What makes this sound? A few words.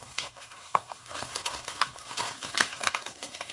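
plastic sheet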